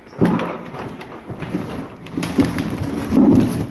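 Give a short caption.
Rummaging through a cardboard box of bagged items: plastic rustling and things shifting and knocking together in an uneven run.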